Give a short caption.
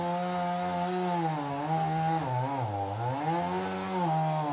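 Chainsaw engine running at high revs through a cut in a birch trunk.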